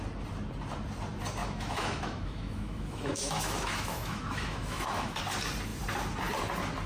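Cardboard packaging scraping, rubbing and knocking as a plastic remote-control toy car is worked out of its box insert by hand, irregular and busier from about three and a half seconds in.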